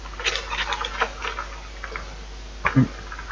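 Plastic chocolate-box tray crinkling and clicking as it is handled, with one dull knock about two and a half seconds in.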